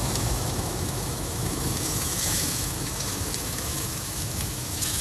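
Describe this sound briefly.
Marinated pork chops, ribs and chicken pieces sizzling on hot grill grates, with a steady crackle of fat and marinade frying.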